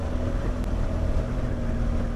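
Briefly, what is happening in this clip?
Motorcycle engine running at a steady cruising speed, its pitch drifting gently up and down, under a heavy rumble of wind noise on the microphone.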